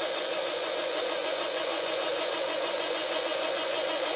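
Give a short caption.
Presto Professional SaladShooter electric slicer-shredder running steadily while it shreds a peeled potato.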